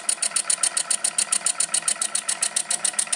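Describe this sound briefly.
Homemade single-cylinder steam engine, built on a 1970s Cadillac air-ride compressor, running on steam with a fast, even beat of exhaust chuffs.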